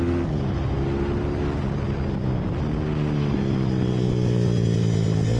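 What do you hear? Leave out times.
Pit bike's single-cylinder engine under hard acceleration on a track: the pitch climbs through each gear and drops at every upshift.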